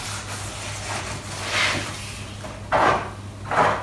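Cloth pad rubbing oil into a sanded burr horse chestnut board: faint scuffing strokes, the two loudest near the end.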